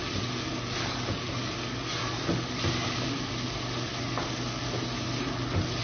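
Chicken frying in ghee and ground spice paste in a pot, sizzling steadily while a wooden spoon stirs and turns the pieces: the bhuna stage, dry-roasting the chicken in the masala on a slow flame with no water added.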